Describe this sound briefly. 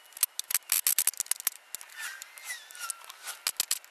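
Metal tools and parts clinking and rattling as a truck's front-axle steering knuckle is taken apart by hand: many sharp clicks.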